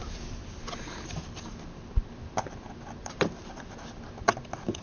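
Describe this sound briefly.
A cat scrabbling inside a cardboard box: irregular scratching, scraping and sharp knocks of claws and paws on the cardboard as it swats at a toy through a gap in the box.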